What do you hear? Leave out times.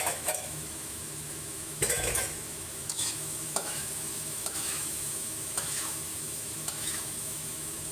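Metal spatula scraping and knocking against a wok while meat and liver stir-fry with a steady sizzle.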